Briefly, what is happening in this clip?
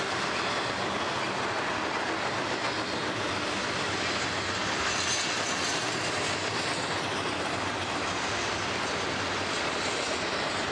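Double-stack intermodal train's container-laden well cars rolling past: a steady rumble and clatter of steel wheels on rail.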